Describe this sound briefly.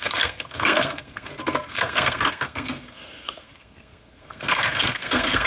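Scallop shells clacking against each other and a stainless steel bowl as they are handled and packed into a plastic zipper bag. The clatter comes in irregular bursts.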